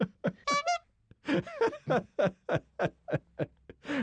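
A short, wavering squeeze bicycle-horn honk dubbed in over a bleeped-out swear word, followed by a quick, even run of laughter at about three or four laughs a second.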